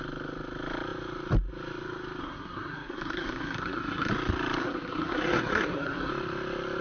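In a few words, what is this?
motorcycle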